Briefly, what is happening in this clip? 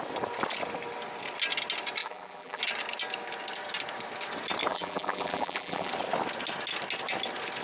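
Bolts and a 13 mm wrench clinking and clicking against metal, many irregular small knocks, as a chute door is bolted onto a mower deck.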